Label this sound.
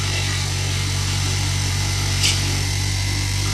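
bench grinder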